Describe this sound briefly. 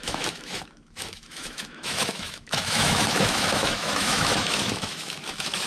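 Plastic garbage bags crinkling and rustling as hands dig through them.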